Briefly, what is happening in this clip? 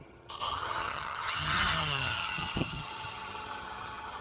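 Small electric RC-airplane motor and air propeller driving a model boat, whining with its pitch rising and falling several times as the throttle is opened and eased off.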